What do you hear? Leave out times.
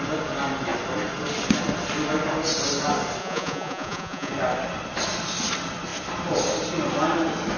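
Indistinct voices talking in a large, echoing room.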